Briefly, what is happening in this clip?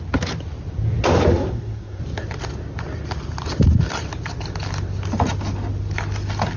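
Cardboard trading-card box being opened and foil card packs torn open: irregular crinkling and tearing with sharp ticks and taps.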